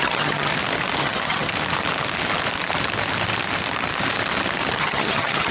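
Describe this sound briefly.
Steady rain falling on leaves and ground, a dense even patter of many small drops.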